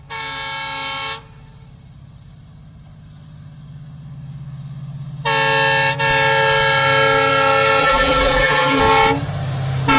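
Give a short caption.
WDP4D diesel-electric locomotive sounding its multi-tone horn.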